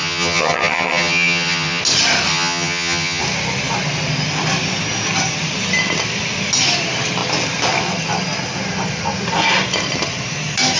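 Paneer 65 pieces and curry leaves deep-frying in hot oil in a metal kadai with a steady sizzle. A perforated slotted spoon scoops the fried pieces out, clinking sharply against the pan about five times.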